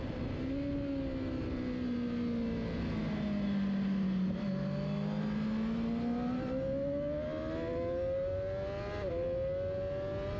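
Honda CBR1000RR-R Fireblade's inline-four engine under race riding. Its note falls as the bike slows through a corner in second gear, then rises hard under acceleration. Two quick upshifts cut the note, into third about nine seconds in and into fourth near the end.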